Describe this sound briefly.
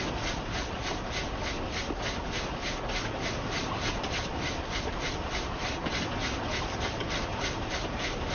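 W class steam locomotive running steadily along the line: a continuous rumble and rush of running noise with a fast, even beat.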